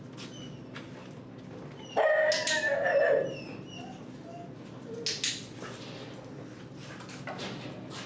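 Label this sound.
dog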